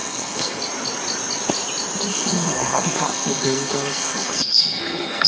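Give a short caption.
A steady high-pitched insect drone.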